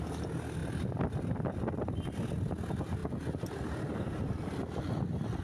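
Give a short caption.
Motorcycle on the move: steady wind rush over the microphone mixed with the bike's engine running.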